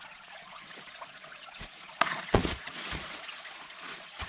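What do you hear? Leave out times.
Shallow creek trickling steadily over gravel.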